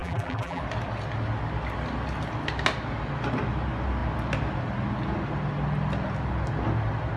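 A steady low hum, with a few light clicks and scrapes of a plastic spatula against a plastic jug of batter. The sharpest click comes about three seconds in.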